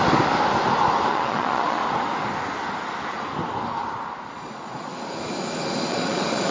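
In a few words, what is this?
jet engine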